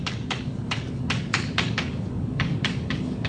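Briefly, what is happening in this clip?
Chalk writing on a blackboard: a quick, irregular run of sharp taps and clicks as the chalk strikes the board with each stroke.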